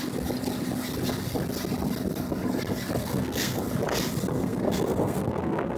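Motorboat running at speed, its engine a steady hum beneath heavy wind buffeting the microphone in repeated gusts.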